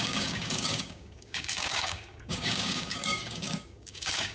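Ice cubes clinking against a glass bowl as they are grabbed by hand and dropped into a tub of drink. They come in three bursts of about a second each, with a sharp clink near the end.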